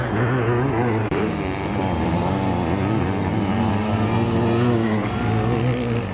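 Sidecarcross racing outfits' motorcycle engines revving, the pitch rising and falling as the riders work the throttle through dirt-track corners.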